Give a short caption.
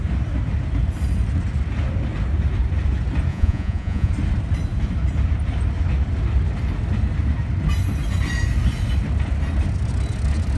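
Freight train rolling slowly past: the steady low rumble of the cars and diesel locomotives, with wheels clicking over the rails.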